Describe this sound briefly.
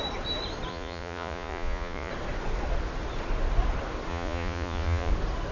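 Outdoor ambience.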